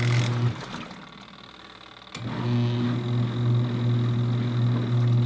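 A compact single-tub portable washing machine's 200 W motor runs with a steady hum, agitating the rinse water. The hum stops a little after half a second in and starts again about two seconds later.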